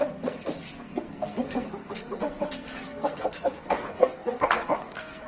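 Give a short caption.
Gamefowl roosters clucking in their cages, mixed with frequent short sharp clicks.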